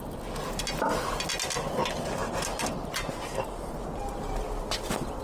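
A brick tandoor being covered by hand: several sharp knocks and clicks of bricks and the metal skewer being handled, over a steady hiss.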